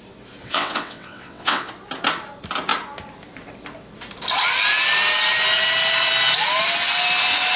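A few light knocks, then a small electric drill starts about four and a half seconds in and runs steadily, drilling a small-bit hole into a solid brass bullet; its pitch shifts once partway through, and it stops just before the end.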